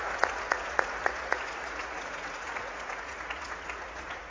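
Audience applauding and dying away. A few loud, evenly spaced single claps stand out in the first second and a half, then the applause thins and fades.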